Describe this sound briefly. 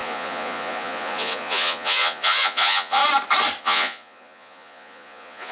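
Cordless drill/driver driving a screw into a pine shelf board: a steady run of the motor.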